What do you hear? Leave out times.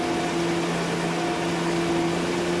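Piper Pawnee's piston engine and propeller droning steadily in flight, heard from inside the cabin, over a dense rush of noise. Its pitch shifts slightly up and down a few times.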